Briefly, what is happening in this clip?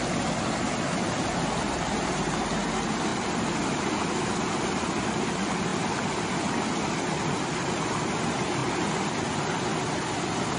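River water rushing steadily.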